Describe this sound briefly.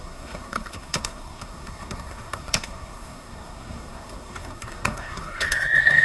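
Typing on a computer keyboard: irregular key clicks.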